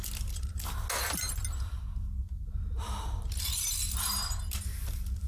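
Glass smashed by a cloth-wrapped fist: a sharp shatter about a second in, then shards tinkling and clinking down about two seconds later, over a steady low drone.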